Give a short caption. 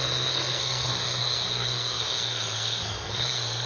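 Red farm tractor's diesel engine at full throttle under heavy load, dragging a weight-transfer sled down the pull track, with a steady high whine over the engine noise.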